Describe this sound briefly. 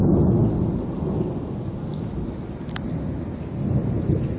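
Thunder rumbling over steady rain.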